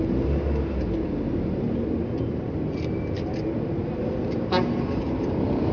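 Steady engine and road noise heard from inside a moving car, with a short horn toot about three-quarters of the way through.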